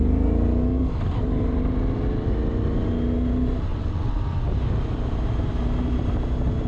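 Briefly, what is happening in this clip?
Moto Guzzi V7 Classic's air-cooled transverse V-twin running under way.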